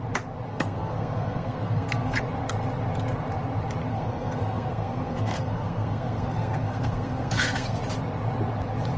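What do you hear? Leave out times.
Egg frying in hot oil in a frying pan, with scattered small pops and crackles over a steady low hum.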